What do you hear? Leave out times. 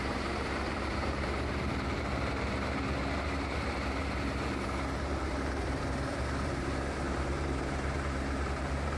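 Helicopter hovering overhead, its rotor beating and engine running steadily at a constant pitch.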